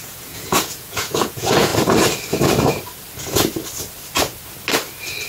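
Non-woven fabric shopping bag rustling as it is shaken open and pulled by its handles: a string of short, faint rustles, the loudest about two seconds in.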